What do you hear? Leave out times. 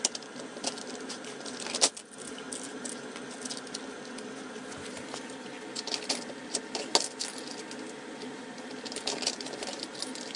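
Plastic dog treat puzzle (Nina Ottosson Dog Brick) being worked by a dog's nose and mouth: hard plastic bricks, bone lids and flaps clattering and knocking, with dry kibble rattling. A quick, irregular run of clicks and knocks over a steady hum.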